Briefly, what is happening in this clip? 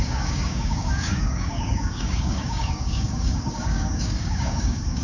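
Steady high-pitched insect drone of crickets or cicadas, with scattered short bird chirps and a constant low rumble underneath.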